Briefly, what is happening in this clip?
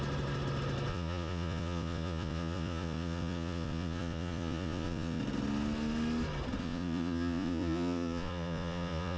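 Dirt bike engine running at a steady cruising pitch.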